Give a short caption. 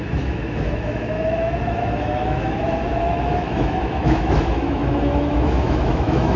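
Yokohama Municipal Subway 3000S train's Mitsubishi IGBT-VVVF inverter and traction motors whining up in pitch as the train pulls away and accelerates, heard from inside the car. This gives way to the steady rumble of wheels on rail, with swells in loudness as it runs through the tunnel.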